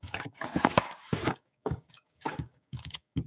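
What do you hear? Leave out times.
Retail Panini Mosaic football card box being torn open by hand: a run of irregular rips and scrapes of cardboard, with crinkling as the card packs are handled and pulled out.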